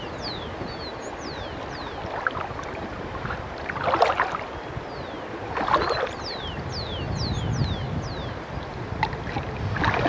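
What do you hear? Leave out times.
River water sloshing and splashing around a wader's legs and a tin can being worked down into the shallows.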